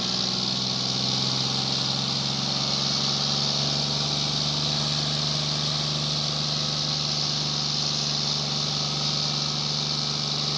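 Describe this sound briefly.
John Deere 5039D tractor's three-cylinder diesel engine running steadily under load while pulling a cultivator through dry soil, with a steady hiss above the engine note.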